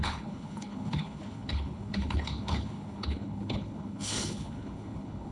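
Typing on a computer keyboard: about a dozen irregular key clicks, with one short louder hiss about three-quarters of the way through.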